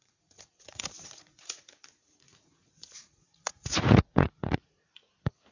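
Handling noise: irregular rustling and scratching, with a cluster of loud knocks about four seconds in as the phone camera is swung round and brushes against a fabric blanket.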